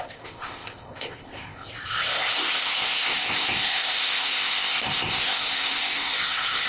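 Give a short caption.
Scattered light clinks of kitchen utensils.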